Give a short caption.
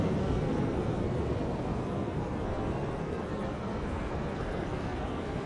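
Steady rushing noise of wind on the microphone, with no voices standing out.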